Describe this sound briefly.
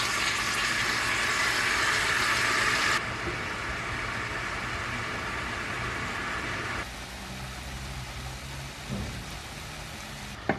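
Flounder fillets sizzling as they pan-fry, a steady hiss that starts suddenly and carries on.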